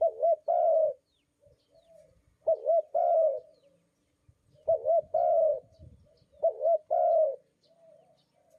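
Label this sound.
dove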